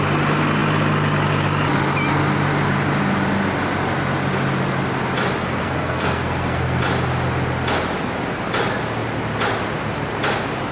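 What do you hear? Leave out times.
Rushing river water.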